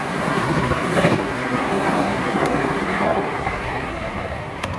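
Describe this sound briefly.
A train running past on the track.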